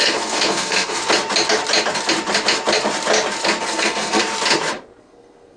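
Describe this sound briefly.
Inline label-converting line, an Austik Opal 6 rotary die-cutter feeding a thermal transfer printer, running: a dense, rapid clatter of clicks over a steady whine.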